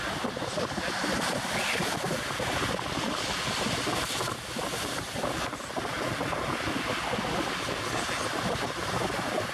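Wind buffeting the microphone, with the wash of surf beneath it. The wind noise rises and falls unevenly and drowns out everything else.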